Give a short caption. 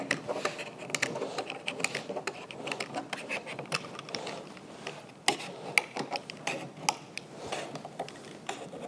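Metal retaining tabs on the back of a picture frame being pried up and bent back with a knife blade: a run of irregular small clicks and scrapes of steel on metal.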